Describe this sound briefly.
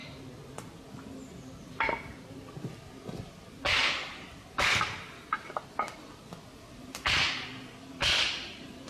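Axe strikes splitting wood on a chopping block.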